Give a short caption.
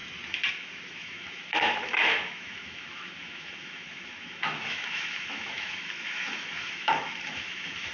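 Chopped onions, garlic, green chillies and curry leaves sizzling in hot oil in a nonstick kadai while being sautéed to brown them, with a spoon stirring and scraping against the pan in many short knocks.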